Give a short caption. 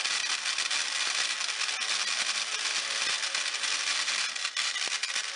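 Mini electric food processor running steadily, its blade grinding dried stevia leaves in a glass bowl, with a constant whirring hiss and dense crackling ticks.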